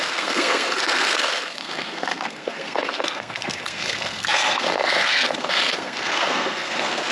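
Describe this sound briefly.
Small lake waves lapping on a pebble shore.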